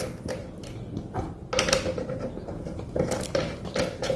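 Irregular small clicks, knocks and rattles of battery cables and clamps being handled and fitted onto the car power inverter's two terminal posts, a little louder about one and a half seconds in and again past the middle.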